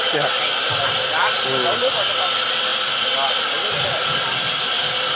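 Electric soybean grinder running steadily, a constant whirring hiss as it grinds soybeans into soy milk.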